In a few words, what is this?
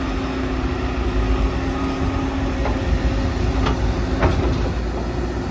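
reversing alarm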